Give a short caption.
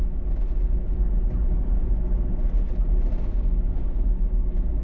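Mini excavator's diesel engine running steadily under load, a constant deep drone with a few faint knocks as the machine works.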